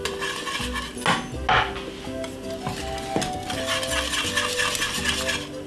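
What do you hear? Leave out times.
Wire balloon whisk stirring thick peanut porridge in an aluminium saucepan as sweetened condensed milk is stirred in: a steady, quick scraping with a few short pauses.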